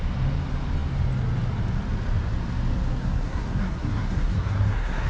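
City road traffic: a steady rumble of passing cars, with one engine's hum held low and dipping slightly in pitch about three and a half seconds in.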